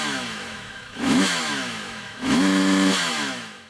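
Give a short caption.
Gas Gas EC 350F's single-cylinder four-stroke engine revved through a Dominator MX exhaust in sharp throttle blips, the revs falling back after each.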